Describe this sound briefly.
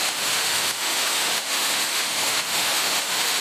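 Small hail mixed with rain falling on a wooden deck and railing during a severe thunderstorm: a dense, steady patter of many small impacts that holds even throughout.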